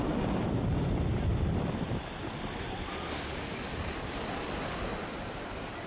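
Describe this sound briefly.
Ocean surf washing up over wet sand around the microphone.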